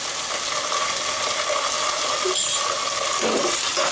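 Onions and ginger-garlic paste sizzling in hot oil in a pot, with a wooden spatula stirring and scraping against the pot; the stirring gets louder about halfway through.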